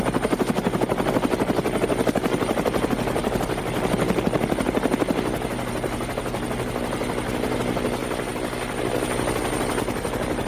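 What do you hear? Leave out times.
DJI Phantom 3 Advanced quadcopter's propellers and motors humming steadily in flight, a buzz of several fixed pitches with a thin high whine above it.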